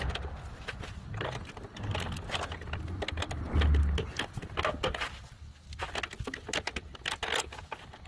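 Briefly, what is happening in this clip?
Metal parts clinking, tapping and rattling as the shifter linkage is fitted back onto the riding mower's transmission, with a few dull knocks.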